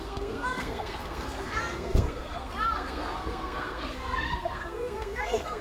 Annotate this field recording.
Sounds of the Neufbois school, where children are playing.